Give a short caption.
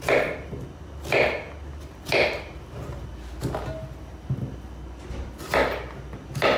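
Chef's knife cutting through raw potato and knocking onto a wooden cutting board.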